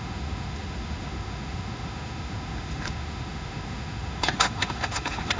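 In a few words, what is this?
clicks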